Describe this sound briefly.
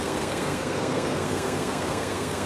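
Kuhlmeyer TBS weld-dressing sanding machine running: a steady, dense rushing noise with a low hum underneath, unchanged as the panel is worked and unloaded.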